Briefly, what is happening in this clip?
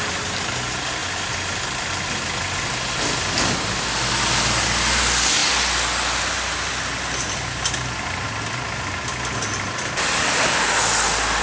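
Road traffic.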